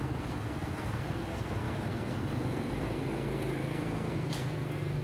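A motor vehicle engine running steadily close by, a low even hum, with a couple of sharp clicks near the end.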